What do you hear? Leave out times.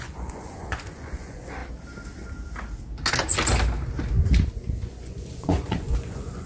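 A front door being opened, with clicks and knocks of its handle and latch.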